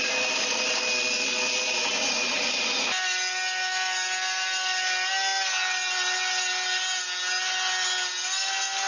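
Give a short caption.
Stationary woodworking machine running with a steady whine and cutting noise, its pitch sagging briefly several times as rough-sawn boards are fed through: a jointer planing timber.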